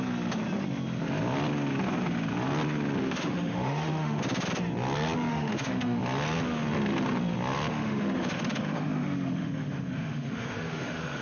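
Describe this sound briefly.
Small commuter motorcycle revved hard over and over in the crowd.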